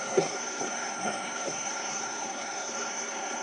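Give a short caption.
Milling machine with a gear cutter taking a pass through a gear blank held in a dividing head.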